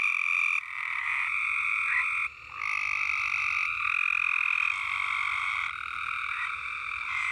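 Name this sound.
frog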